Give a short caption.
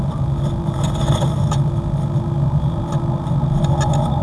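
Blue tit moving about inside a wooden nest box, scratching and rustling the moss-and-grass nest lining in scattered bursts of scraping and clicks, over a steady low hum.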